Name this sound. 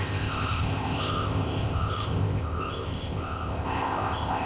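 crow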